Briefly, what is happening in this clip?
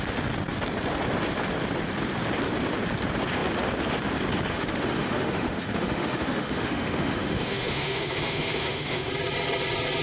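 Category 1 hurricane wind blowing across a beach, a steady rushing noise.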